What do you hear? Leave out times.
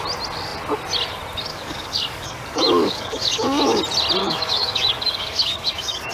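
Birds chirping and singing steadily in the background, many quick high chirps.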